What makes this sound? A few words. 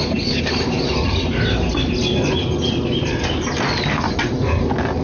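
birds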